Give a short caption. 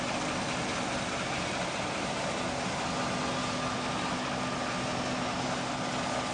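Heavy diesel machinery running steadily: a Sumitomo HA60C asphalt paver paving, with the dump truck feeding its hopper running alongside. It makes a steady, even drone with a constant hum.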